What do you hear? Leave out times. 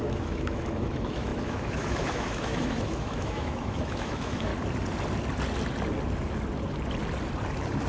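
Wind on the microphone with water washing against shoreline rocks: a steady, even noise, heaviest in the low range.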